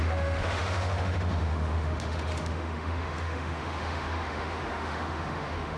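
Outdoor football-pitch ambience: a steady low rumble with a faint distant shout about half a second in and a few sharp knocks around the middle.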